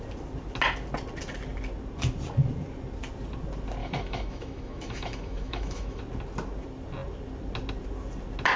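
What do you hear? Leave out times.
Trading cards and clear plastic sleeves being handled: a run of light clicks and taps as cards are flipped through and set down, with a few sharper snaps.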